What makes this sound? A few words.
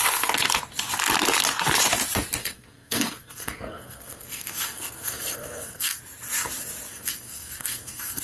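paper wrapper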